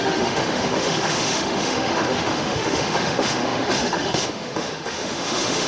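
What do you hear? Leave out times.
A train's wheels rolling past at close range, clattering over rail joints with a rapid run of clicks.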